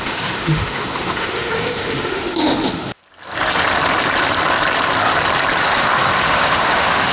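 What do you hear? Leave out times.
Pork and liver menudo stew simmering in a pan, its thick sauce bubbling and sizzling steadily.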